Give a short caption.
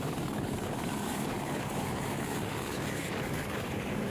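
A helicopter running nearby.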